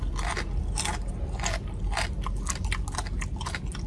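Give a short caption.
A person chewing crispy deep-fried crocodile head, with many sharp crunches of the fried skin all through.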